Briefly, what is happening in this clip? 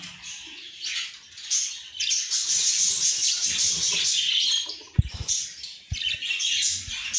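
Budgerigars calling: a continuous harsh, rapid chirping and chattering that drops away briefly a few times.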